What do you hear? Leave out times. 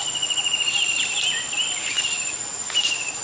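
Forest insects.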